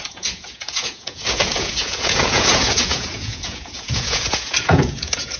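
Sulphur-crested cockatoos calling up close, with two short calls that drop in pitch near the end, among scattered clicks.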